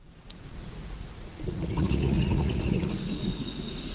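Underwater ambience: a low, even noise of moving water and bubbling fades in and grows louder, with one sharp click about half a second in and a few faint ticks.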